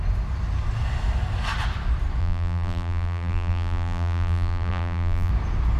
all the mornings of the ... - jun 18 2013 tuesday 07:06